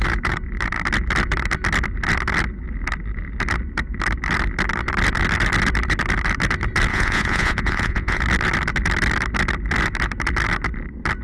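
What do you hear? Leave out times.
Scott Genius mountain bike rolling over a muddy dirt-and-gravel track, picked up by a bike-mounted action camera.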